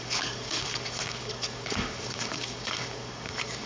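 A hand-held stack of NBA Hoops basketball trading cards being flipped through one card at a time. Each card gives a short, sharp snap, about two a second at uneven intervals.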